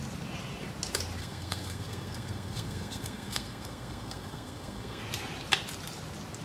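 Scattered light clicks, taps and rustling of gloved hands working at a motorcycle engine's water pump housing, with one sharper click a little before the end.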